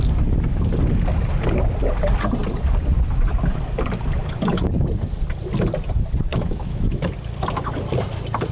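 Steady low rumble of wind buffeting the microphone, with small clicks and rustles of hands handling bait and hook.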